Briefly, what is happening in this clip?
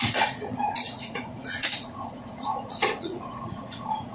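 Knife slicing a red onion held in the hand.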